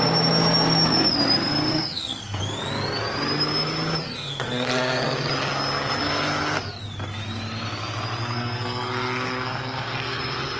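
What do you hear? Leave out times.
Kenworth W900's Caterpillar C15 diesel pulling hard from a launch with a loaded flatbed trailer, a high whine climbing with the revs.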